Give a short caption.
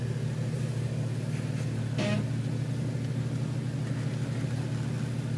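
The engine of an off-road vehicle running steadily at low revs on a rocky trail, heard from inside the cabin, with a few brief knocks and rattles.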